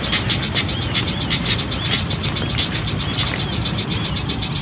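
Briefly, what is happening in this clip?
Bird-lure recording played from a speaker.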